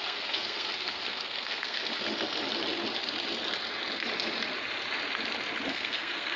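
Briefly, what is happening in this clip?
Heavy rain pouring onto a flooded mud yard, a steady hiss of drops splashing into standing water.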